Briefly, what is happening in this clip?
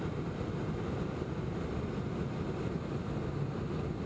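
Steady jet airliner cabin noise: the engines and airflow give an even rumble, heard from a window seat over the wing during descent to landing.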